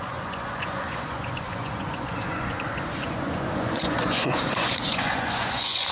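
A cat eating wet cat food chunks, chewing faintly at first, then with sharper clicks and snaps from about four seconds in; the loudest is a single knock about four and a half seconds in.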